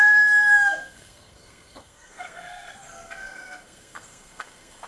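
Rooster crowing: a loud crow held at one pitch ends abruptly about a second in, followed by a fainter crow a second or so later. A few faint clicks and small, high bird chirps follow.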